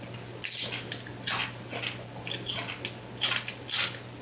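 A person chewing food with wet, open-mouthed smacks close to the microphone: a string of short sharp smacks about every half second, the loudest about half a second in.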